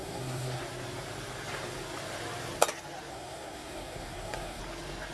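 Metal ladle stirring noodles in simmering water in an aluminium wok, faint, with one sharp clink of the ladle against the pan just under three seconds in.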